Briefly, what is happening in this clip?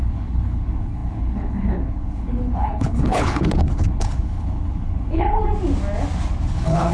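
Indistinct, low-level talk between two people at a service counter over a steady low room hum.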